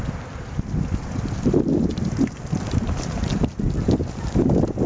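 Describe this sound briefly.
Strong wind buffeting the microphone: a loud, gusting low rumble that rises and falls.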